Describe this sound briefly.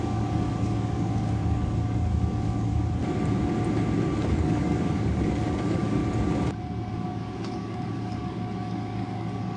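Steady engine and cabin noise inside a Boeing 777 taxiing.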